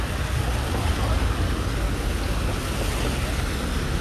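Traffic on a wet city street: a steady hiss and low rumble of passing vehicles.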